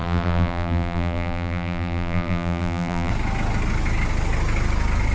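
Steady low rumble of a vehicle engine running nearby, growing a little louder in the second half.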